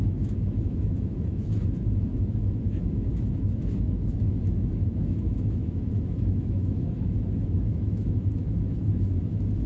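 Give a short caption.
Cabin noise of a jet airliner climbing after takeoff: a steady low rumble of engines and airflow, with faint clicks now and then.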